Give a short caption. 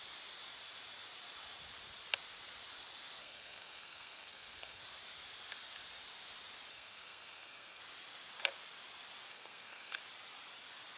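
Outdoor ambience.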